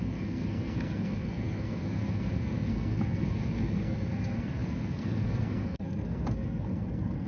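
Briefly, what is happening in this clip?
Motor vehicle driving: a steady low engine and road rumble.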